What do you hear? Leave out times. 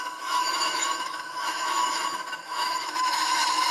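Lathe tool cutting the inside face of a cast iron truck brake drum.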